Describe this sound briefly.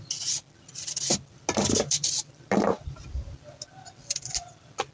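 Kitchen knife paring the skin off a small fruit held in the hand: faint, short scraping and cutting strokes.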